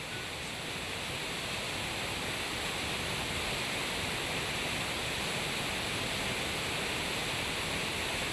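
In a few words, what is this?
river rapids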